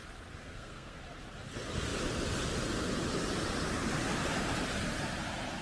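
Surf washing and breaking on a sandy beach, a steady rush of water that grows abruptly louder about two seconds in.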